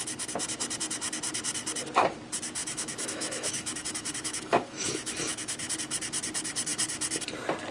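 A colouring tool scratching rapidly back and forth on paper as the patty of a drawing is filled in with dark red. It goes in three runs of quick, even strokes, with short breaks about two and about four and a half seconds in.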